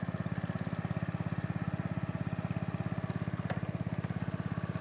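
Small engine running steadily with an even, rapid pulse, driving a bamboo raft along the river; the water churns behind the raft.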